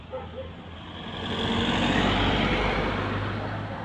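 A road vehicle passing close by: its engine and tyre noise swell up about a second in, peak around two seconds and fade toward the end.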